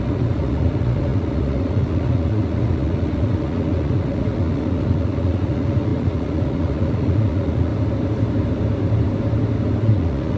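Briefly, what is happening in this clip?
Steady low rumble of a lidded wok steaming over a lit gas burner, water boiling under the lid. A few sharp clicks come late on.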